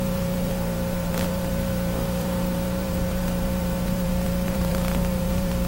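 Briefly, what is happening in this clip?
Steady electrical mains hum with light hiss: the empty sound of a blank stretch of the recording at a break in the broadcast.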